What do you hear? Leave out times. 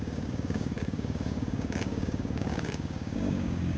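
Dirt bike engine heard close up from the rider's helmet camera, revving up and down unevenly as the bike picks its way along a rough wooded trail.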